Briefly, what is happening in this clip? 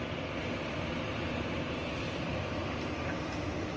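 Hitachi crawler excavator's diesel engine running steadily under work.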